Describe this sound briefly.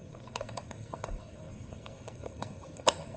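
Hard plastic parts being handled and fitted together: a clear plastic action-camera waterproof housing and a side-mount camera bracket, giving irregular clicks, taps and knocks with quieter handling rustle between.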